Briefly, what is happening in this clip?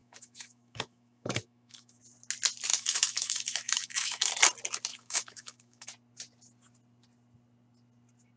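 Foil wrapper of a sports card pack being torn open and crinkled by hand.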